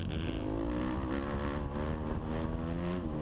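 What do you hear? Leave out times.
Motocross dirt bike engine under race riding, revving up and falling off again and again through corners and straights, heard from the rider's helmet camera with a constant low rumble beneath.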